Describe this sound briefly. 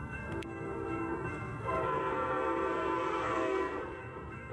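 Passenger train's locomotive horn blowing for a grade crossing: several shorter, fainter blasts.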